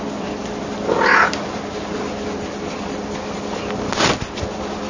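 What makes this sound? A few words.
cat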